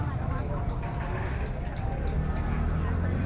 Miaoqian Rd., Qijin Dist. - walking on the Road
Hot weather, Many tourists, Various shops voices, Traffic Sound